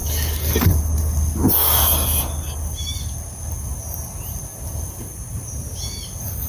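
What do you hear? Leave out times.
Outdoor ambience.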